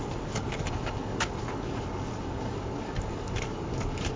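Steady low room hum and hiss with a few short, sharp computer mouse clicks scattered through it.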